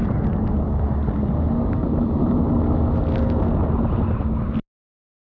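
Jet ski engine running steadily at speed, mixed with water and wind noise. It cuts off suddenly near the end.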